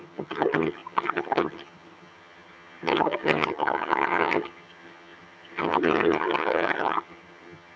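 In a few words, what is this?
water splashing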